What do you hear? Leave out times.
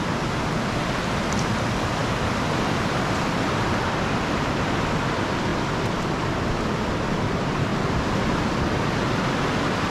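Shallow stream rushing over stones, a steady, even rush of water.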